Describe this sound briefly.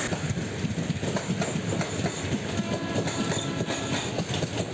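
Train running on the track. The sound starts abruptly and builds up.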